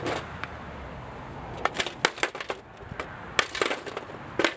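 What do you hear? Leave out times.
Small mallet tapping and cracking a fired ceramic shell mold off a bronze casting, in quick runs of sharp taps, with shards breaking away and clinking onto an aluminium sheet tray. This is the knockout of a lost-wax-style shell mold after the pour.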